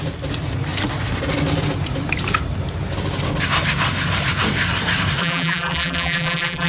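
A half piece of doodlebug scrub pad worked by hand over wet teak decking soaked in teak cleaner: a steady wet rasping of scrub strokes sets in about three and a half seconds in, after a few drips and small splashes of liquid at the start.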